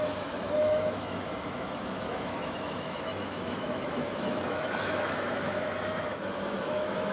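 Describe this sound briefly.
Steady whine of small motors and gearing running, probably radio-controlled model machinery, over a noisy rumble.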